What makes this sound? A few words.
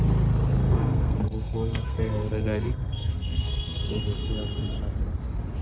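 traffic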